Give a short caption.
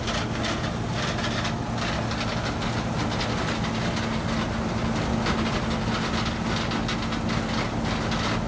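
Gleaner combine harvesting corn at close range: the engine and machinery run steadily with a low hum, under a dense crackling rattle of dry stalks being pulled into the corn head.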